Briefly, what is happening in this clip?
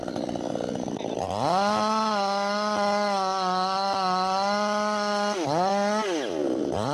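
Two-stroke gasoline chainsaw cutting into a large tree trunk. After a rough, noisy start.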